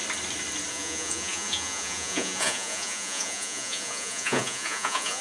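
Breaded minced-chicken kababs deep-frying in hot oil over medium heat: a steady sizzle. A spatula knocks against the pan a couple of times as the kababs are lifted and turned.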